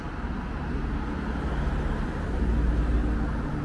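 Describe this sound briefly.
Road traffic on a city boulevard.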